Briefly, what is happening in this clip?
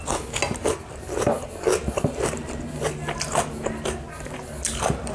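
Close-up chewing of a mouthful of raw cucumber: irregular crisp crunches and wet mouth clicks.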